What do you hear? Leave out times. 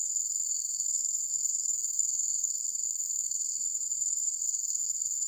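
Dense insect chorus.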